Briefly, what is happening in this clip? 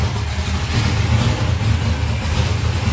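Swapped-in 5.7 L LS1 aluminium-block V8 with a stage 4 BTR camshaft, running as the Mazda RX8 pulls out of a garage and rolls across a lot at low speed. A deep exhaust note that dips briefly a few times.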